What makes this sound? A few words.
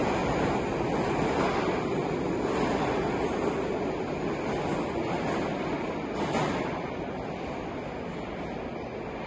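subway train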